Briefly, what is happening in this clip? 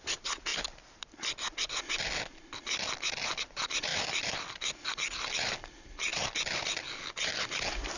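Ferro rod struck over and over with a steel striker to throw sparks onto damp tinder.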